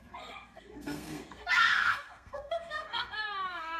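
Young women laughing in bursts, loudest about two seconds in, ending in a long wavering laugh that falls in pitch.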